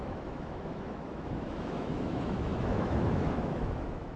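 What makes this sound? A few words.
sea waves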